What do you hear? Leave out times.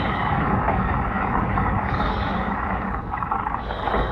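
Wind and road rumble on a bicycle's handlebar-mounted camera while riding, with scattered clicks and rattles as the bike goes over bumps.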